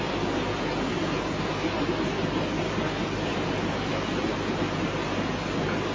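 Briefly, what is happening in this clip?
Steady, even hiss of aquarium air bubbling: airstones sending streams of bubbles up through the tank water.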